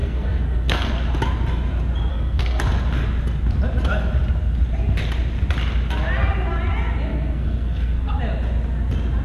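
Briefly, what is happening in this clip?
Badminton rally on a hardwood gym court.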